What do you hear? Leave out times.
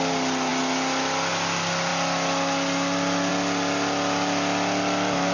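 Lifted Dodge Ram pickup's engine held at high, steady revs as it churns through deep mud, dipping briefly a few times.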